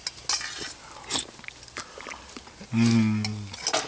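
A man chewing a mouthful of steak stew, with a few sharp clicks and mouth sounds, then a hummed "mm" of approval about three seconds in.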